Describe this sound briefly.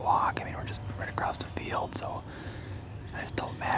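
A man whispering, soft and breathy, with short pauses between phrases.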